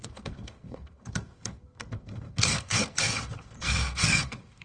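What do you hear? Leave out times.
A GFCI receptacle and its wires being pushed into a small metal electrical box: scattered clicks, knocks and rustles of plastic and wire.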